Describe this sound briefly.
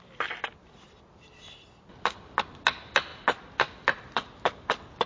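Hatchet chopping into a wooden billet held upright on a log chopping block, roughing out a carving blank. A few scattered knocks.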